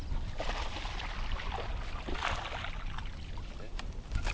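Wind rumbling on the microphone and choppy water lapping against a fishing boat's hull, with a few short clicks or splashes near the end.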